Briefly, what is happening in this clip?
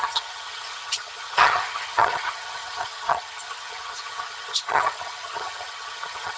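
A thin, steady hiss with scattered light clicks and knocks.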